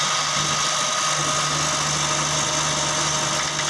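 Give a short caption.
Caterpillar 3126 six-cylinder diesel engine of a service truck running at a steady idle, with a constant whine over it, while the truck's crane boom is being moved.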